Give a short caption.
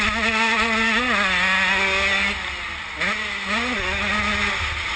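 KTM 85 two-stroke motocross bike engine revving hard and dropping back again and again as the rider works the throttle and gears around the track, heard from a camera mounted on the bike. A low rumble of wind on the microphone runs under the engine.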